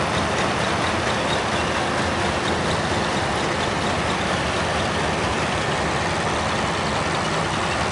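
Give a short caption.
A large farm tractor's engine running steadily while it pulls a peat harvester across a field, with a constant even machine noise.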